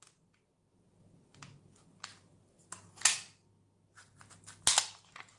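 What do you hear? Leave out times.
Irregular sharp clicks and snaps of a thin plastic prying card working along the edge of a Bphone 3's glass back, breaking its strong waterproofing adhesive. The clicks come in clusters, with a few louder snaps among them.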